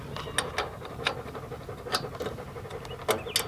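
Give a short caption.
Light, irregular metal clicks and clinks of a wrench and the terminal hardware on a backhoe's battery cable as the corroded connection is loosened and taken apart.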